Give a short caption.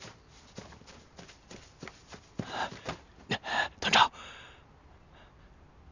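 Dry reeds and tall grass rustling and crackling in short, irregular bursts as people move through them on foot and in a crouch.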